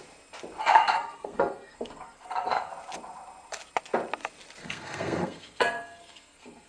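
Plastic cling film pulled off its roll and wrapped around a tray: irregular crinkling and rustling of the film, with scattered light clicks and knocks as the tray is handled.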